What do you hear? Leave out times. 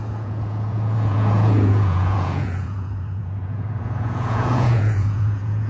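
Cars driving past close by one after another, each engine and exhaust swelling as it nears and fading as it goes.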